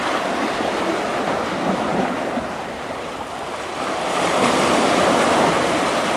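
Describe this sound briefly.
Sea waves washing against a concrete tetrapod breakwater.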